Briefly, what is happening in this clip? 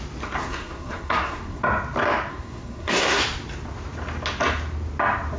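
A deck of tarot cards being shuffled by hand: a string of short flicks and taps.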